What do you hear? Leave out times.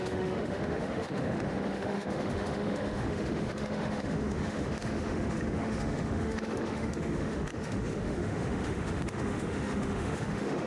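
Wind rushing over the microphone with the 2007 Triumph Sprint ST 1050's three-cylinder engine running steadily underneath while the motorcycle is ridden at road speed.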